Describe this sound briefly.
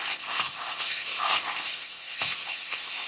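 Twigs and dry brush snapping and crackling in sharp, irregular cracks as branches and bamboo debris are hauled and pulled apart by hand, over a steady high hiss.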